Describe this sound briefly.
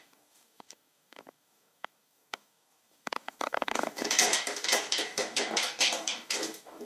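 Wire balloon whisk beating yeast into milk in a plastic measuring jug, its tines rattling rapidly against the jug's sides in two long bouts.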